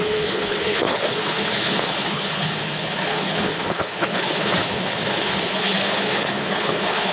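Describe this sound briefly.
Car cabin noise while driving on a wet road in the rain: steady tyre and engine noise with a steady hum.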